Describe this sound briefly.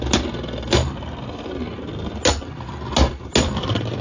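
Judgment Joker and Fafnir Beyblade Burst spinning tops whirring in a plastic stadium.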